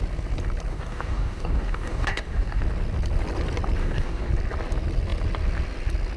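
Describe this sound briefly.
Specialized plus-tyre full-suspension mountain bike riding down a rocky trail: a steady low rumble of wind and tyres on the ground, with frequent sharp rattles and clacks as the bike rolls over loose rock.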